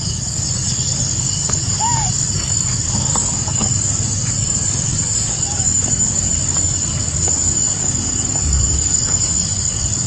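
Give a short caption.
Steady, high-pitched chorus of insects droning without a break, with a few faint short chirps over it.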